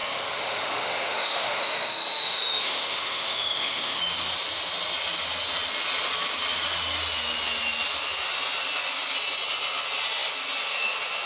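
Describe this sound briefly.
6-inch Porter-Cable circular saw cutting lengthwise through a boxed stack of Marlite faux-wood panels, a long steady cut with the motor's whine slowly sagging under load.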